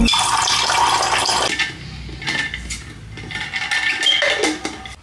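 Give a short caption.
Refrigerator door water dispenser filling a tumbler.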